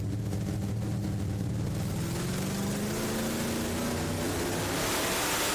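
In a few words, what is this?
race car engine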